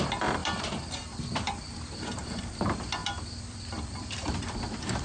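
Hand-cranked ratchet winch (come-along) clicking irregularly as its lever is worked to draw in the tow strap, with a steady insect chirring behind it.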